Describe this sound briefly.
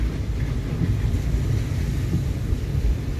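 Steady low rumble of a Toyota car driving on a wet road, heard from inside the cabin, with a faint hiss of tyres and rain over it.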